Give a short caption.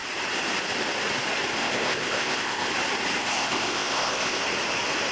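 Waterfall pouring over rock close by.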